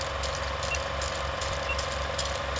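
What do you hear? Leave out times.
Old film projector running.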